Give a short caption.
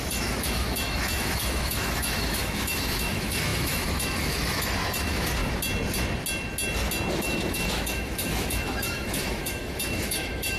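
Freight train of empty center-beam flatcars rolling steadily past, a continuous rumble and wheel noise on the rails. Over it, the grade crossing's WCH first-generation mechanical bell rings on without a break, sounding the warning while the crossing lights flash.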